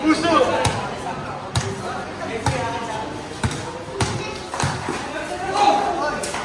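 A basketball being dribbled on a concrete court, bouncing about once a second and then less regularly, with players shouting and talking over it.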